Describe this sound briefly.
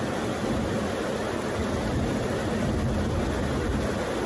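Steady, even hiss of heavy rain.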